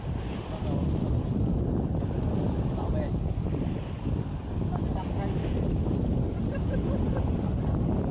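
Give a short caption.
Strong wind buffeting the microphone.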